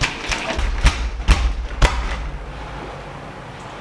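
Five sharp thuds in the first two seconds over a brief low rumble, dying away to a faint steady hum.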